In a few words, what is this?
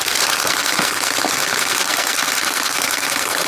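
paintball marker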